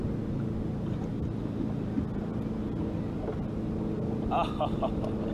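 Steady low hum from a bass boat's motor.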